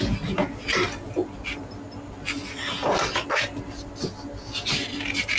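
Glossy pages of a large hardbound book being turned and smoothed by hand: several short paper swishes and rubs, with a softer rustle near the end.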